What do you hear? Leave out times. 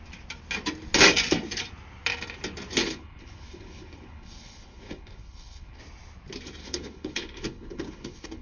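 Irregular knocks and clunks of someone climbing a wooden extension ladder, feet and hands on the rungs.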